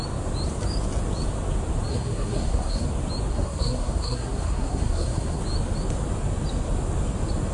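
A small songbird gives a run of short, high, slightly rising chirps, about two or three a second, stopping about five and a half seconds in, over a louder steady low rumble.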